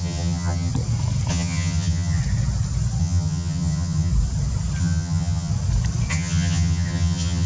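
Outdoor ambience under trees: a steady low rumble and a steady high hiss, with a few sharp clicks and faint short chirps.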